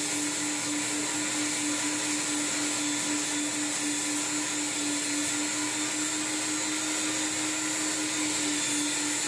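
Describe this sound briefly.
Carpet extraction machine's vacuum running steadily, sucking through a steel floor wand as it is stroked over carpet: a constant hum with a high hiss.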